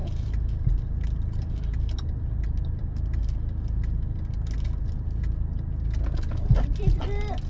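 Steady low rumble of a car idling, heard from inside the cabin, with scattered light clicks and rustling over it.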